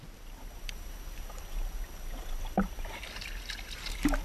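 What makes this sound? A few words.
fish splashing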